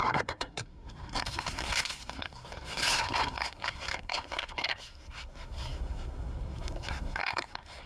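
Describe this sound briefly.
Handling noise from an action camera gripped in a hand: irregular scraping and crackling as the casing rubs against skin and clothing. A car engine runs low and steady underneath.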